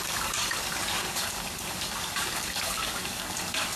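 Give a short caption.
Honey glaze bubbling around chicken pieces in an electric skillet.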